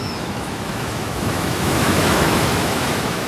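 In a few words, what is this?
ocean waves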